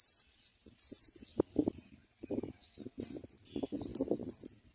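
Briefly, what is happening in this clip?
Short, very high-pitched chirps from small songbirds at a nest, repeated irregularly throughout.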